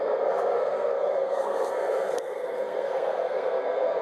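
Steady static hiss from an FM amateur radio receiver's speaker while tuned to the AO-91 satellite downlink, with no voice coming through.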